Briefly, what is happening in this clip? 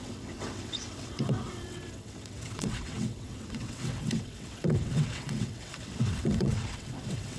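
Scattered knocks and clunks of hands working a stiff plastic valve on a water tank.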